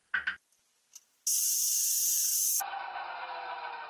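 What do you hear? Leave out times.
A handheld power saw cutting a board in two loud, hissing bursts that cut off suddenly, with a short knock between them.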